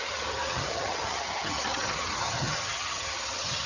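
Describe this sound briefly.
Pressure washer running, its water jet hissing steadily against a wooden garden table and patio flagstones, with a steady motor hum underneath.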